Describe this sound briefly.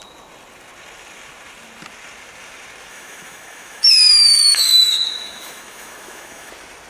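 A 1998 Moon Scape firework fountain burning.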